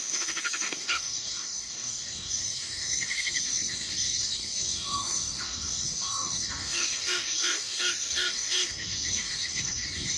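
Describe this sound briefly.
Nature chorus of wild animal calls: a steady high trilling of insects throughout.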